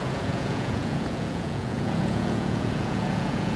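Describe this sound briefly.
Slow, congested road traffic: a steady mix of car, motorcycle and heavy-vehicle engines idling and creeping.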